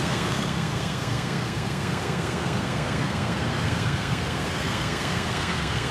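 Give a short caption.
Steady street traffic noise, mostly motorbikes running past, with a constant low rumble.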